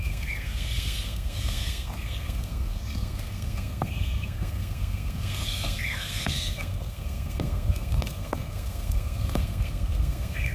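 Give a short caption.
Birds chirping.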